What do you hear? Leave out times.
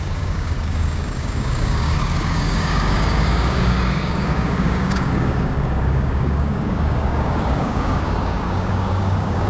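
Road traffic: a steady rumble of cars and engines, with vehicles swelling louder as they pass.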